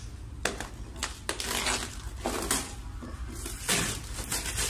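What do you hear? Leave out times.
Clear plastic shrink-wrap being peeled and pulled off an iPad Pro box, crinkling in quick irregular crackles.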